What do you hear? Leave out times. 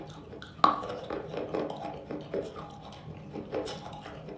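Close, wet eating sounds of a thick wet chalk and cream paste: lips smacking and sucking the sticky paste off fingers, with many small squelches and clicks and a few sharper ones now and then.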